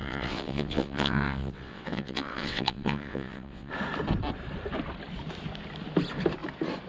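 Kayak paddling: paddle strokes splashing in the water, with scattered light knocks and clicks of gear and paddle against the kayak.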